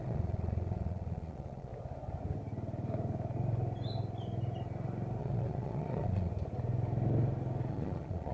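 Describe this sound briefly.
A small motorcycle engine running at low speed, its note rising and falling in several swells with the throttle.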